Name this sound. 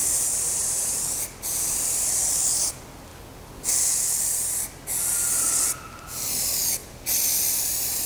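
spray paint can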